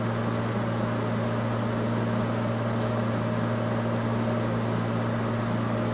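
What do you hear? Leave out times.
Steady low hum with an even hiss over it and nothing else: background room or equipment noise.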